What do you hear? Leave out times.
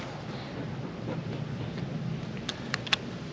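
Small handling sounds of weatherproofing tape being cut and pulled off a coax connector at a plastic antenna box. There are a few sharp clicks.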